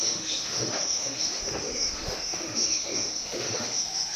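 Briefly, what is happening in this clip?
Milk squirting from a cow's teats into a steel pail as it is milked by hand: a quick, steady run of squirts. A steady high-pitched drone sounds throughout, louder than the squirts.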